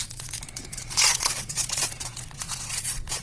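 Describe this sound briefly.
Foil wrapper of a trading card pack crinkling and tearing as it is opened, in several short rustling bursts.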